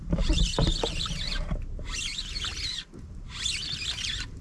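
Small spinning reel cranked in short bursts, a raspy whirring about once every one and a half seconds, four times, as a microjig is worked with jerks of the rod. Dull low knocks near the start.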